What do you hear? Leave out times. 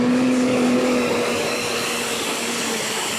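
Pro Stock pulling tractor's turbocharged diesel engine running flat out under load as it drags the sled down the track.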